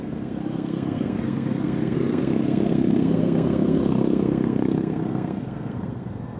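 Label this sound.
engine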